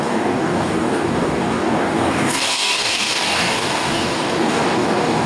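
NJ Transit Arrow III electric multiple unit rolling slowly past along the platform. About two and a half seconds in, a sudden loud hiss from the train's brakes rises over the rumble and fades within a second or two, with faint high wheel squeal near the end.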